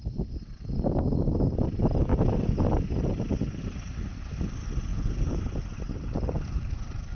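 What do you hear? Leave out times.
Wind buffeting the microphone in irregular gusts.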